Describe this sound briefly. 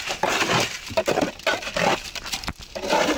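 Wet concrete sliding and slopping out of a tipped wheelbarrow into wooden formwork, with repeated scraping and knocking strokes as the load is worked out of the barrow.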